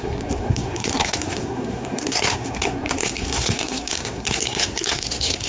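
Thin plastic wrapper crinkling and tearing as it is peeled off a 5 Surprise Mini Brands capsule ball: a run of irregular crackles.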